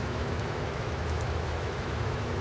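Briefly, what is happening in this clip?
Steady rain hiss with a low rumble.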